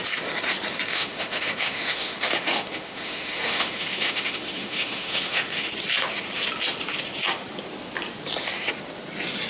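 A piece of paper being handled and trimmed down by hand: a run of short, crisp crackles and rips that thins out after about eight seconds.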